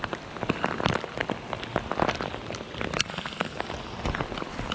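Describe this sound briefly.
Rain falling steadily, with many sharp close-by drop hits.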